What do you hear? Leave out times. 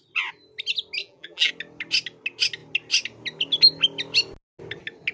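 Long-tailed shrike singing.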